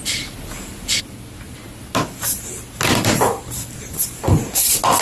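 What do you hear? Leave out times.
Aluminium bottom cover of a Dell XPS 9560 laptop being set in place and pressed down by hand, giving scattered light clicks, taps and scrapes as its edges seat onto the chassis.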